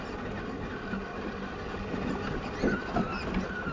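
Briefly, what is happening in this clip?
Scale RC crawler (Element RC Enduro Trailrunner) driving over the trail, heard from a camera mounted on the truck: its electric motor and gears whine, the pitch wavering with the throttle, with several knocks as the chassis and tyres hit rocks.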